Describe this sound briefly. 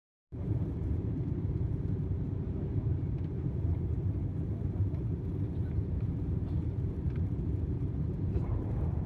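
Loud, steady low drone of an aircraft in flight.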